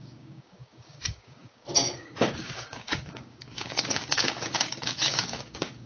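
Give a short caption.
Handling noise from a plastic model kit: rustling and quick light clicks as parts and packaging are moved about.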